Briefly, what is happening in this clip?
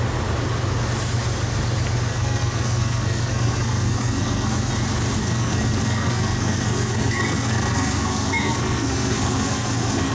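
CSX diesel freight locomotives pulling an intermodal train, passing close by with a steady deep engine drone.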